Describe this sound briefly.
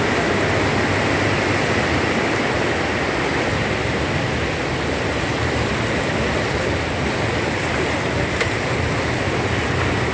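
Steady rush and splash of floodwater churned up by a car driving through a flooded street, with the car's engine humming low underneath.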